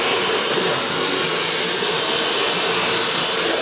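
Handheld angle grinder running steadily against steel, its disc grinding the metal with a continuous high whine and rush.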